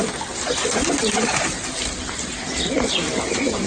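Domestic pigeons cooing faintly now and then, over a quiet background hiss.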